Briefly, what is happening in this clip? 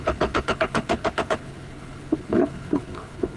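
A hand tool working at plastic cable clips fixed to a wooden cabinet: a few scattered clicks and scrapes.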